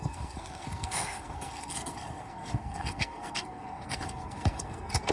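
Steady background hiss with small scattered knocks, then near the end two sharp thuds of a football, about two-thirds of a second apart: it is kicked and then strikes close to the phone by the goal.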